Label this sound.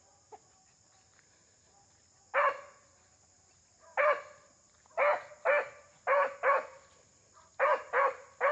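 dog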